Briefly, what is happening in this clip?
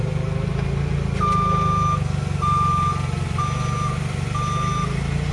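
Forklift engine running with a steady low hum.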